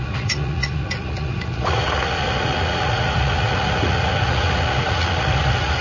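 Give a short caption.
A drill press motor runs with a steady whine while its bit drills out a broken bolt in an aluminium engine casing.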